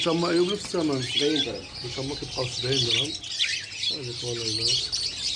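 Many short, high chirps from a crowd of caged budgerigars chattering. A man's voice repeats a short call over them throughout and is the loudest sound.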